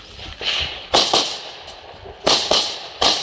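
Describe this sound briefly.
Handgun fired in rapid strings of shots, with short pauses between strings as the shooter moves between positions, and the reports echoing around the range berms.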